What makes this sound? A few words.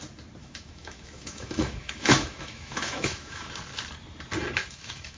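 cardboard box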